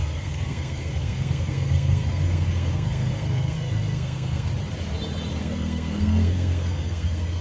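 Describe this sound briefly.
Street traffic: a low, uneven rumble of passing vehicle engines.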